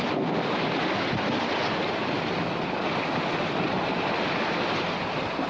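Strong storm wind and rough, breaking seas heard from the deck of a heeled-over sailing yacht: a steady rush of wind and water, with wind buffeting the microphone.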